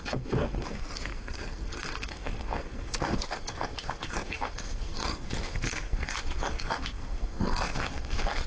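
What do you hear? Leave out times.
Close-miked wet eating sounds: sucking and slurping marrow from a braised beef bone, with chewing, biting and many lip smacks making a dense run of wet clicks.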